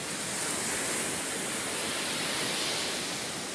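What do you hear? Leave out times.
Pacific surf breaking on a sandy beach.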